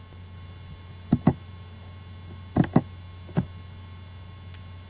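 Five short, sharp clicks at the computer: two quick pairs and then a single one, as the presentation slides are advanced. A steady low electrical hum runs under them.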